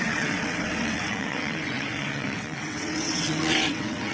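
Stock cars racing past on a paved oval, several engines running hard together. The sound swells as a car goes by close about three and a half seconds in.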